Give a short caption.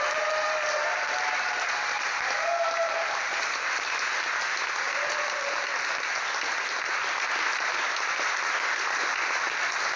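Audience applause from a crowd, breaking out suddenly.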